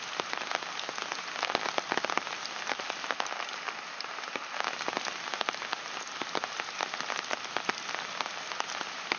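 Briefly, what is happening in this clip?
Steady rain falling, heard as a dense hiss crowded with the small ticks of individual drops.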